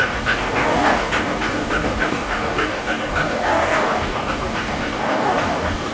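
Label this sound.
dog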